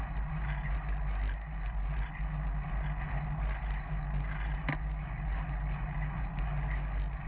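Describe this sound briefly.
Steady wind rush buffeting the microphone of a camera on a road bike's handlebars while riding along a paved trail, with the hum of the tyres on asphalt underneath.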